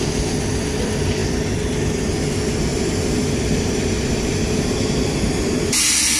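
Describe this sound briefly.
South Western Railway Class 455 electric multiple units running through the station: a steady rumble of wheels and motors with a held tone.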